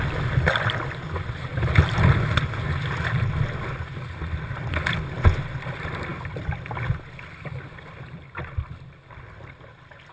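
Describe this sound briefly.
Whitewater rapids rushing and splashing around a kayak, heard from a camera on its deck, with low rumbling buffeting on the microphone.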